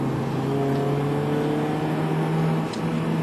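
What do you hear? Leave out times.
Car engine running steadily, heard from inside the cabin while driving, over road and tyre noise.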